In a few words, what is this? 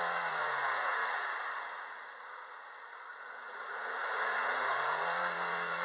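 car engine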